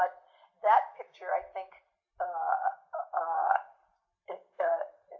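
Speech only: a woman talking, with short pauses and a drawn-out stretch in the middle.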